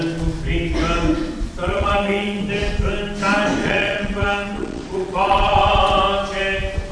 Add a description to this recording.
Excerpt from Sunday prayer, village church, Candesti Vale